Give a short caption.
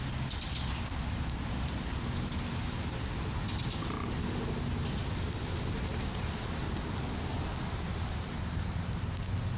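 Steady hiss of light rain, with a few brief yips from Doberman puppies spread through it.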